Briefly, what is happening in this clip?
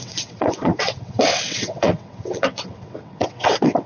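Hands opening a cardboard hockey-puck box and handling the plastic puck case inside: scattered taps, scrapes and cardboard rustling.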